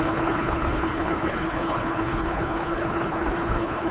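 Electric fat-tire bike riding on pavement: a steady, even-pitched motor whine over tyre noise and wind buffeting the microphone.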